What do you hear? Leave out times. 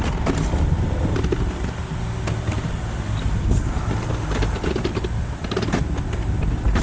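Mini excavator's diesel engine running, with repeated knocks and clatter of wooden deck boards being torn loose and dropped by the bucket.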